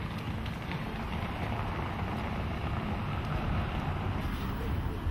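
Steady outdoor street ambience with wind rumbling on the microphone.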